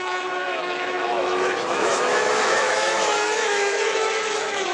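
Racing superbike engines running at high revs, a steady multi-pitched whine with some pitches sagging slowly as the bikes go through the corner.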